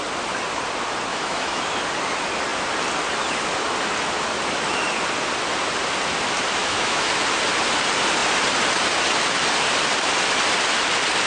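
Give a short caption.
A steady, even rushing noise that grows slowly louder.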